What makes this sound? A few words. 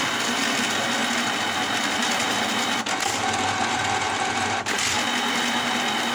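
printer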